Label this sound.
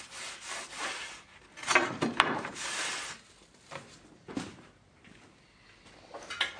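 blade on wood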